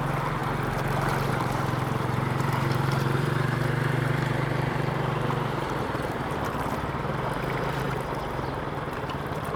Irrigation waterway, Traffic Sound, Very hot weather
Zoom H2n MS+ XY
Fuli Township, Hualien County, Taiwan, 7 September 2014, 15:13